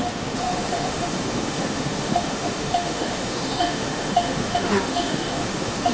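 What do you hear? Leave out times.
Sheep bells on a grazing flock tinkling faintly at uneven intervals.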